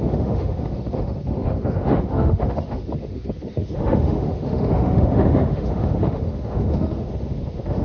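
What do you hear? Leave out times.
Wind buffeting the microphone: a loud, uneven low rumble that swells and drops.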